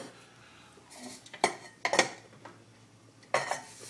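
Metallic clinks and knocks from handling an aluminium LS1 cylinder head: a few sharp knocks about one and a half seconds in, again half a second later, and a final one near the end.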